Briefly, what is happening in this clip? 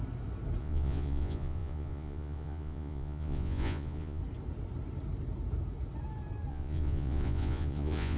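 Semi-truck cab on the highway: a steady low rumble of engine and road noise.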